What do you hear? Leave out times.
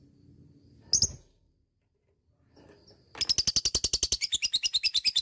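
Lovebird singing its long 'ngekek' chatter.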